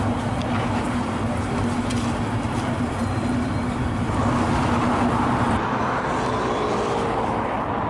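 Steady road traffic noise of cars on a busy city street. A low steady hum sits under it at first and stops about five seconds in.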